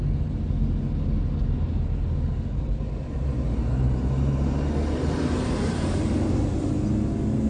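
Steady low engine and road rumble heard from inside a moving taxi. About four and a half to six and a half seconds in, a rush of passing traffic swells and fades, as a large truck draws alongside.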